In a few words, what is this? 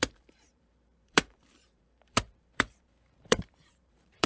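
knock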